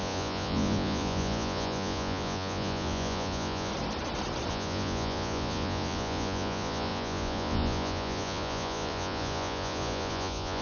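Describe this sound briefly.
Steady rain falling, an even unbroken hiss of water.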